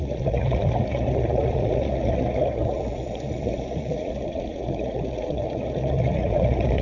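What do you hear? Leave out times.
Scuba regulator breathing heard underwater: bubbly, gurgling exhalations.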